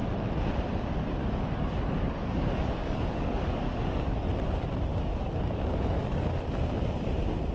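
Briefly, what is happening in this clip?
Steady wind noise on the microphone over a whale-watching boat running on open sea, its engine and the water along the hull blending into one even rush.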